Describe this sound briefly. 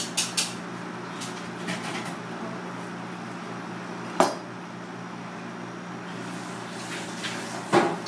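Kitchen knife cutting a nori-wrapped sushi roll, its blade knocking on a plastic cutting board in scattered sharp clicks.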